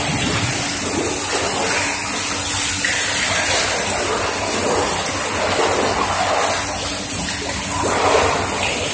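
Pool water splashing and sloshing from a swimmer's strokes, over the steady splash of a stone-wall spout pouring water into the pool.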